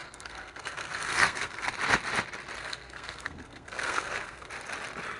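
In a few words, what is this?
plastic packaging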